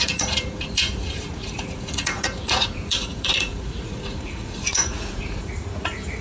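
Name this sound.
wrench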